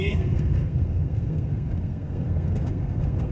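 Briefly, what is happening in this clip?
Car driving on an unpaved dirt road, heard from inside the cabin: a steady low rumble of engine and tyres, with scattered knocks and rattles from bumps in the road.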